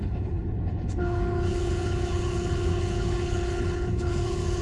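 Diesel locomotive's horn heard from inside the cab. It starts about a second in, is held, breaks off briefly near four seconds and then sounds again, over the steady rumble of the engine and wheels.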